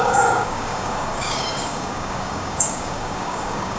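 Woodland ambience: a faint steady hiss with a few short, very high bird chirps and a brief, higher bird call about one and a half seconds in. A lower, drawn-out call ends about half a second in.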